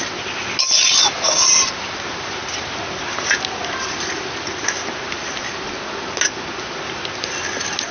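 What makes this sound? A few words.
spatula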